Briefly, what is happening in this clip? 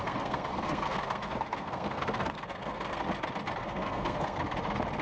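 Amusement-park ride train running along its rails with a steady rattle and clatter.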